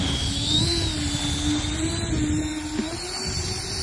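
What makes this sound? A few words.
ducted fan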